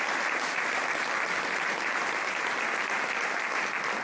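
Audience in a hall applauding: many hands clapping in a dense, steady patter.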